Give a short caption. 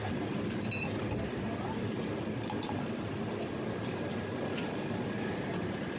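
Occasional clinks and knocks of glass cups and stainless steel mugs being handled at a coffee stall counter, a handful of separate hits, over a steady background hum.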